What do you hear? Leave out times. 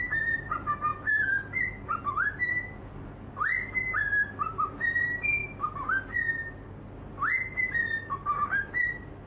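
Cockatiels whistling in short, repeated whistled phrases, with brief pauses between bouts.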